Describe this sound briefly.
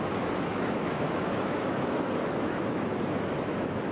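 Steady, unbroken roar of many hot air balloon burners and inflation fans running together, spread into one even rushing noise with no single blast standing out.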